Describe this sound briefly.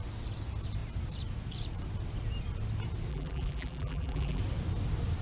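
Outdoor ambience.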